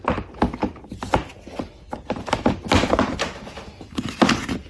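Plastic clicks and knocks from the Predator 2000 inverter generator's plastic access cover being handled and fitted back onto the housing. The two loudest knocks come about two and a half seconds in and about a second and a half later.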